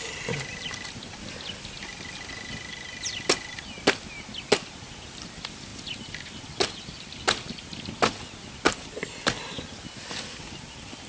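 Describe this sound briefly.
Small hand axe chopping into a skinned porcupine carcass.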